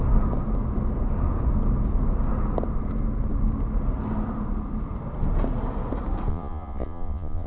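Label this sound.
car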